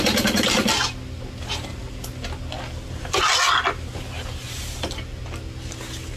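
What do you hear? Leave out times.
Juki industrial sewing machine stitching a seam in waterproof canvas: a few short stop-start runs of stitching.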